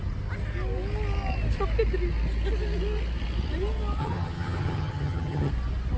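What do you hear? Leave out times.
Steady low rumble of a car's engine and road noise heard from inside the cabin while driving, with voices talking over it.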